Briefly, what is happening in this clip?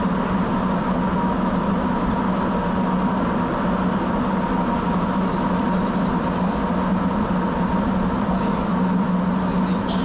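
Rubber-tyred Sapporo subway train heard from inside the car, running at a steady speed through the tunnel: a steady rushing rolling noise with a low hum and a steady higher tone.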